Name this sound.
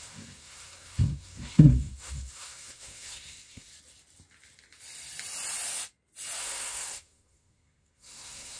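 spray can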